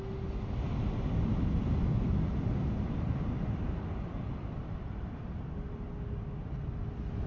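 Distant foghorns sounding over a steady low rumble of city and wind noise: one horn note at the start lasting about a second, and a second, longer note about five and a half seconds in.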